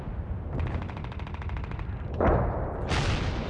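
Battle sounds: a rapid machine-gun burst lasting about a second, then heavy gun blasts with long echoing decays, over a constant low rumble.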